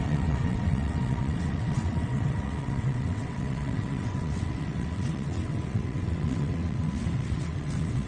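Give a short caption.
Intermodal freight train wagons loaded with containers and trailers rolling past at speed: a steady heavy rumble of wheels on rails, with scattered sharp clicks and a faint steady whine.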